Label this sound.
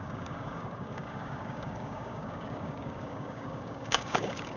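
splash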